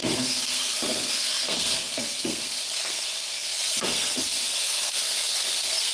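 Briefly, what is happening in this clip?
Sliced collard greens sizzling as they sauté in oil in an aluminium pot, stirred with a wooden spoon that knocks against the pot now and then.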